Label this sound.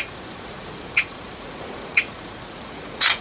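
camera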